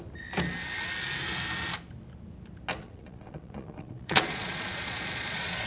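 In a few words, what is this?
cordless drill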